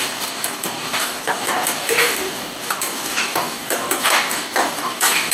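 Metal fork clinking and tapping against a small glass bowl as it breaks up clumped crushed red pepper flakes: quick irregular clinks, some with a short glassy ring, coming faster and louder near the end.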